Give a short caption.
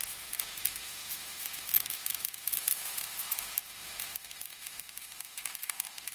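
Light metallic clicks and ticks of small nuts and a small wrench being worked onto the gauges' terminal studs, coming irregularly.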